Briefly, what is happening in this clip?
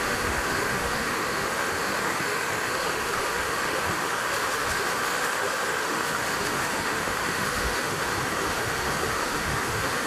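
Onions and whole spices frying in hot oil in a pot over a campfire, a steady sizzle, mixed with the rush of stream water and insects chirping in a fast, even pulse.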